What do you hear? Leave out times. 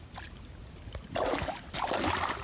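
A hooked fish thrashing and splashing at the pond surface as it is pulled in on the line.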